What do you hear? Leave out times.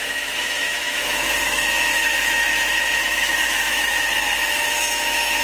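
Homemade bandsaw ripping a small hardwood log freehand, the blade cutting steadily through the wood over the machine's running hum.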